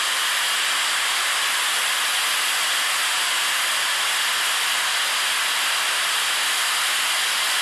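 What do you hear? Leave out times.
Safety valves of the LNER A4 Pacific steam locomotive 60019 Bittern blowing off: a loud, steady hiss of escaping steam that never lets up. The boiler has reached its blow-off pressure while the engine stands.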